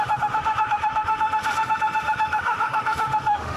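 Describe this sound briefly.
A chainsaw revving up and falling back several times.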